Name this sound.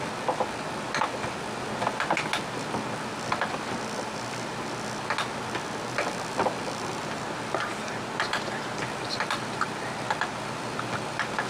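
clicks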